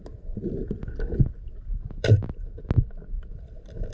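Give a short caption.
Muffled underwater sound picked up by a submerged camera.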